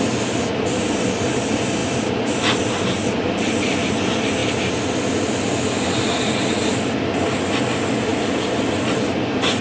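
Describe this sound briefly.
Airbrush hissing as it sprays a very thin, wet coat of heavily thinned paint. The hiss cuts out briefly several times along the way.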